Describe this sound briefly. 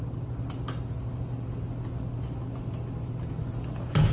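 Light handling clicks of a Northern Electric 500 telephone's metal base and rotary dial being fitted back together.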